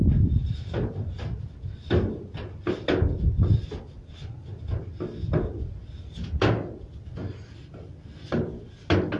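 Repeated scraping strokes of a long-handled tool pushing volcanic ash along roof tiles and out of the roof gutter, irregular, about one or two strokes a second.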